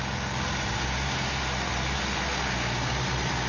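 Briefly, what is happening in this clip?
Mahindra diesel tractor engines in a tug of war, chained together and pulling against each other.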